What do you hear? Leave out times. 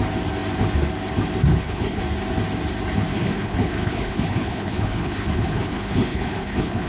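Front-loading washing machine in its wash cycle: the drum turns with a steady motor hum and water sloshing, while the sandals in the load knock against the drum.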